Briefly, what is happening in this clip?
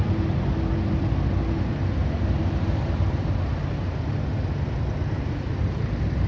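Steady road traffic: cars driving past, their engines humming low under a constant rush of noise.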